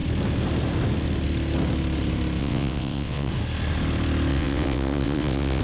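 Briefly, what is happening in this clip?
Motorcycle engine running at a steady pace with wind and road noise, heard from on the bike while riding.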